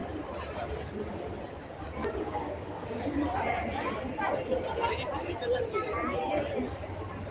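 Background chatter of several people talking, with a steady low hum underneath.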